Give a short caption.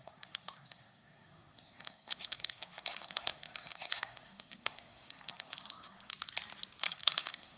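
A Raffaello candy's white twist wrapper crinkling and crackling as it is unwrapped by hand.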